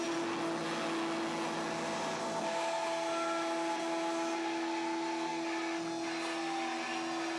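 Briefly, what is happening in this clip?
Live amplified noise performance: a loud, steady wall of noise over a held low drone, with whistling tones that slide up and down.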